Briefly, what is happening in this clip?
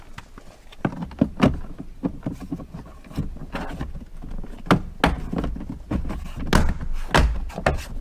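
Plastic liftgate trim panel on a Subaru Outback being pressed and tapped by hand, its push-pin clips snapping into place.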